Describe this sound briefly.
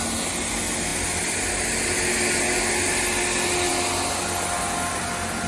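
GWR Class 166 Turbo diesel multiple unit pulling out of the station, its underfloor diesel engines running with a steady drone and a faint held whine.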